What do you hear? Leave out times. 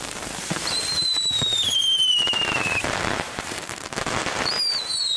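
A mass ignition of whistling ground fireworks (Feuerfalke and Bodenwirbel ground spinners).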